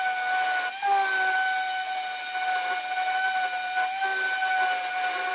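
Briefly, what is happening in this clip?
Random orbital sander running with a steady tone while sanding the willow blade of a cricket bat.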